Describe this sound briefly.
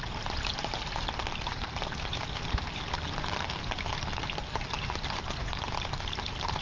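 Steady rain falling, with many fine drop impacts throughout.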